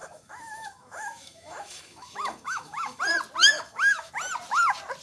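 A two-week-old puppy crying with high, whining yelps. A few scattered cries come first, then from about halfway through a steady run of louder yelps at about three a second, each rising and falling in pitch.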